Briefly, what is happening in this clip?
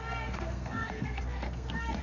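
Hoofbeats of a horse cantering on an arena's sand footing and jumping fences: a run of soft thuds.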